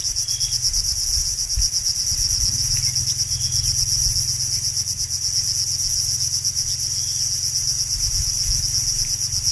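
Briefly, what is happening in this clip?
Steady, high-pitched chorus of insects, unbroken throughout, over a low rumble, with a few faint short chirps.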